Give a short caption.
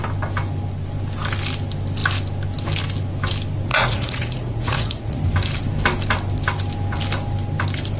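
Spoons clinking and scraping against a glass baking dish as bow-tie pasta is tipped in from a steel colander and stirred.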